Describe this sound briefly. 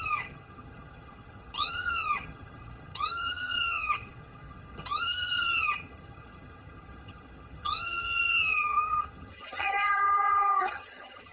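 Kittens meowing over and over, short high calls that each rise and fall in pitch.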